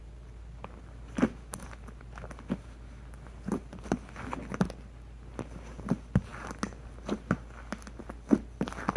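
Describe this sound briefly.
Fluffy slime being squeezed and poked by hand, giving irregular soft pops and sticky crackles as air pockets in it burst.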